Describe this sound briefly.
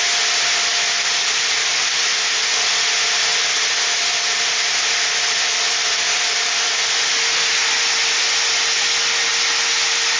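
Homemade feed blender: a corded electric drill spins a blade inside a plastic drum, chopping dried corn kernels into coarse feed.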